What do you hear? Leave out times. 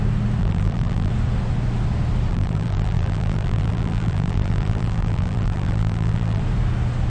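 Isuzu Erga city bus driving on a wet road, heard from inside the cab: a steady engine hum under the hiss of tyres on the wet road.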